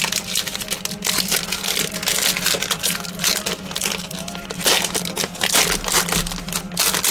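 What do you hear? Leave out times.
Foil trading-card pack being torn open and crinkled by hand as the cards are pulled out.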